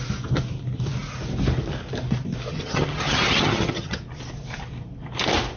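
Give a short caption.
Cardboard shipping box being opened by hand: packing tape torn and peeled off, and the flaps bent back with scraping, rustling and knocks of cardboard.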